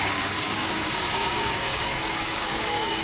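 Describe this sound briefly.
Small electric disc sander running steadily with a high-pitched whirr as it sands down the boat hull with 80-grit abrasive to prep it for glue. Its pitch wavers slightly as the disc bears on the surface.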